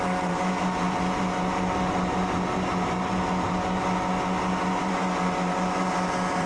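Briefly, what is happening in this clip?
Engine and propeller of a small aircraft running steadily under power.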